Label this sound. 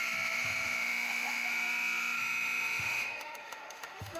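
buzzer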